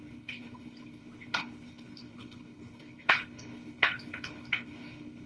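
Fork clicking and scraping against a bowl as pasta is stirred: about five short knocks, the loudest about midway, over a faint steady hum.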